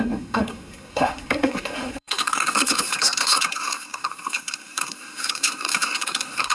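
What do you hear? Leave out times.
Light knocks of the furnace inducer motor assembly being fitted into its housing.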